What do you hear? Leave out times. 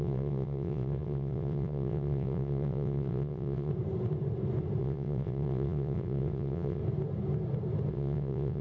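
Boeing 777-300ER cabin noise heard from a window seat beside the wing, on approach: the GE90 turbofan engines and airflow make a loud, steady low drone.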